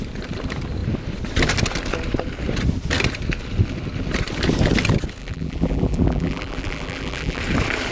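Wind rushing over a GoPro's microphone as a Commencal Meta HT hardtail mountain bike rolls along a dirt trail, with tyres crunching and the bike rattling and knocking over bumps.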